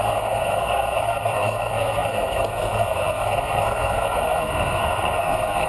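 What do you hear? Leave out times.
Steady rush of wind and tyre noise from a road bicycle coasting downhill at speed, heard through a handlebar-mounted camera, with no change in pitch or level.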